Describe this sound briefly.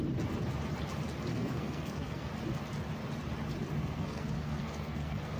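Heavy rain falling steadily on rooftops, a dense even hiss.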